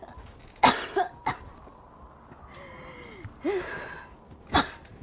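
A woman coughing several times and gasping for breath in short strained sounds between the coughs, after being choked.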